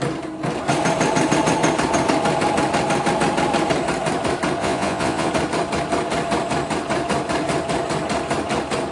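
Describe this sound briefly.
CNY E960 computerised embroidery machine stitching a design: a rapid, even needle clatter over the motor's hum.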